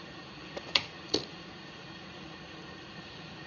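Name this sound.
ladle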